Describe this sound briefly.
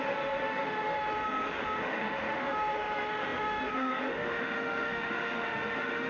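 Loud, steady, noisy drone with several held tones, played back as the dance piece's soundtrack.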